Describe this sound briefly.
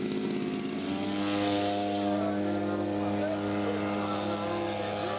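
Engines of large radio-controlled WWI fighter models running steadily.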